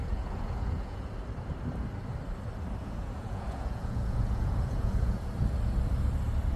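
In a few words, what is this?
ambient noise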